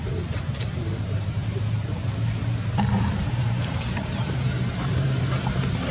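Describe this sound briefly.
Steady low engine hum of a motor vehicle running, with a few faint clicks over it.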